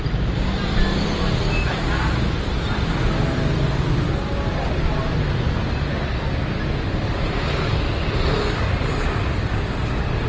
Songjiang St., Banqiao Dist., New Taipei City - At the junction
At the junction, Cries of street vendors, traffic sound